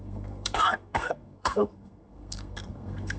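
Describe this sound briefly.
A woman coughing repeatedly, in short sharp bursts with pauses between, as she chokes on her first mouthful of food while chewing.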